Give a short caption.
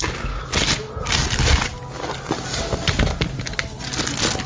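Plastic wrap crinkling and tearing in irregular crackles and snaps as hands pull it off an adjustable dumbbell.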